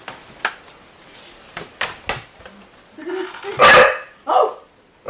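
Pit bull puppy barking three times in quick succession in the second half, after a few light knocks and taps.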